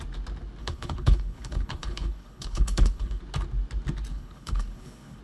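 Typing on a computer keyboard: runs of irregular key clicks with short pauses between them.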